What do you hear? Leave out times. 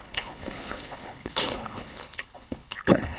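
Close-miked eating sounds.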